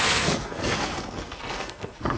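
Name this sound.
goose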